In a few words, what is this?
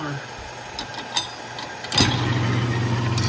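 annealing machine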